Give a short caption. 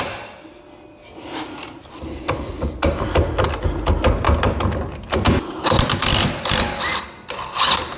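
Cordless impact wrench hammering in two short bursts, drawing a new wheel stud into the brake hub by tightening a nut against a stack of washers.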